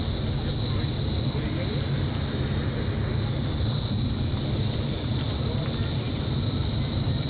Rotermani air ventilation system, WLD - Toomas Thetlff : Rotermani air ventilation system, WLD
Tallinn, Estonia, 19 July 2011